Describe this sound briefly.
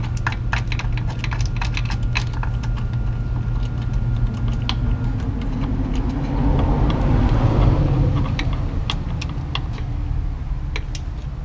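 Irregular light metallic clicks and taps of hand tools and bolts as the starter motor's mounting bolts are fitted.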